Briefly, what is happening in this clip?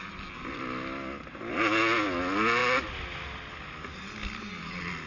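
Motocross bike engine, heard close from the rider's helmet, revving up and falling back again and again as the rider accelerates, shifts and rolls off around the track. It has several loud surges.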